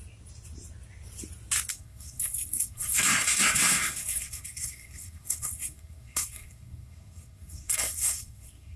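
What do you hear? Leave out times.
Fresh jute leaves being torn by hand as their stiff midribs are stripped out: a string of short, crisp rips and leaf rustles.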